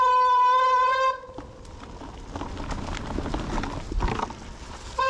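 Mountain bike's hydraulic disc brakes squealing in a steady, unchanging tone: a blip at the start, a held squeal of over a second just after, and another short squeal near the end. In between, tyres roll over the dirt trail amid wind noise and small knocks from the bike.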